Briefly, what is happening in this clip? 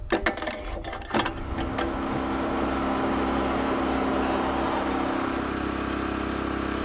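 Handheld cable locator receiver giving two short beeps, each sliding up quickly to a steady tone, as it picks up the sonde pulled through the buried pipe.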